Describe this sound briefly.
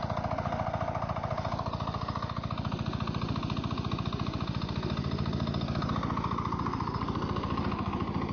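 Kuliglig (two-wheel hand tractor) with its small single-cylinder engine running steadily with a fast, even beat as it tills a muddy rice paddy.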